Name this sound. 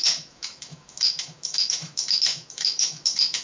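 camera mount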